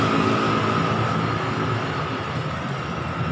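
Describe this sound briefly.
Road traffic passing close by.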